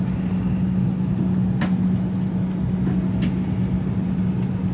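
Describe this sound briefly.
Cabin noise of an Embraer E175 taxiing: a steady low hum over a rumble from the engines and air system, broken by a few brief, light clicks.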